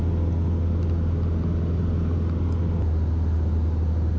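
Cessna 152's four-cylinder Lycoming O-235 engine and propeller droning steadily in flight, heard inside the cockpit, with a strong low hum over a rushing noise.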